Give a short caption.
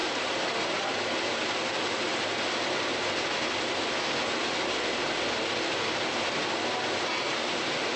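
Metal lathe running and turning a metal rotor shaft, the cutting tool working along it: a loud, steady mechanical din with a few faint clicks.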